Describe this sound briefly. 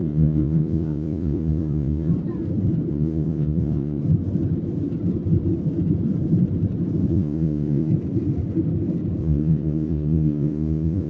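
Cabin noise of an Airbus A320-family airliner climbing just after takeoff: the jet engines and rushing air heard from inside as a steady low rumble.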